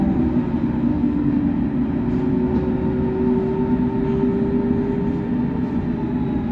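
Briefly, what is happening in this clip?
S-Bahn Berlin electric trains at a station platform: a steady electrical hum from the train's traction equipment.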